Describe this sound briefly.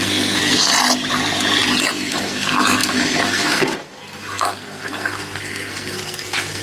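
Water pouring out of a hose into a bucket, splashing, over a steady low hum.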